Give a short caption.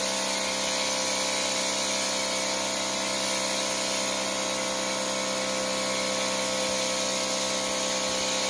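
Sun Joe pressure washer running steadily, its motor and pump giving a constant hum under the hiss of a foam cannon spraying soapy foam.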